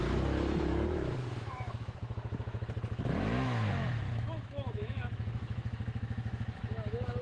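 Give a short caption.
Two-stroke enduro dirt bike engine running under changing throttle.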